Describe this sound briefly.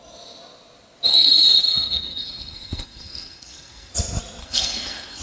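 Basketball bouncing a few times on a hardwood gym floor.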